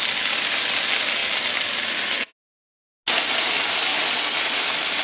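Diced potatoes frying in oil in a skillet: a steady sizzle that breaks off into dead silence for just under a second about halfway through, then carries on.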